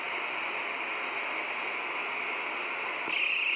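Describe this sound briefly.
Oxy-acetylene torch with a #3 tip burning with a steady hiss as it heats a copper tube in a condenser coil to braze a leak with silver solder.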